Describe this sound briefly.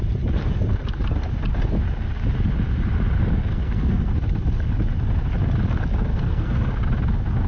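Wind buffeting the camera's microphone as a mountain bike descends at speed, mixed with tyre rumble and scattered knocks as the bike rattles over the dirt trail.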